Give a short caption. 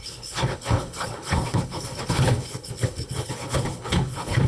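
Tap water running into a stainless steel kitchen sink while pots are rinsed, with frequent sharp knocks and clatters of metal pots against the sink.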